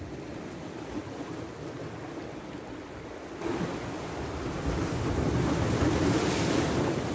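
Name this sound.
ocean waves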